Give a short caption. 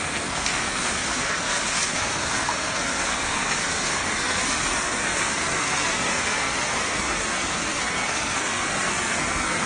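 Vans driving through a flooded road, their tyres ploughing and splashing through the water, over a steady rushing noise of water and wind.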